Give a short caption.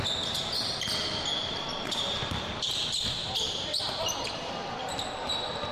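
Basketball dribbled on a hardwood gym floor, with many short, high sneaker squeaks as players cut and change direction.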